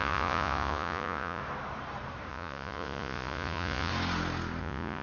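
Road traffic passing: a steady engine and tyre rumble from cars and a motorcycle on the paved road, with a motorcycle going by close about four seconds in.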